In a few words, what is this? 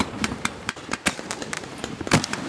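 fireworks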